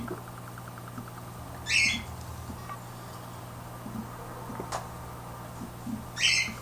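A person sipping cola from a glass: three short sips, two close together early and one about six seconds in.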